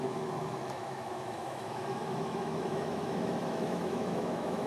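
Traeger pellet grill running on high with its lid open, its fan giving a steady whirring hum.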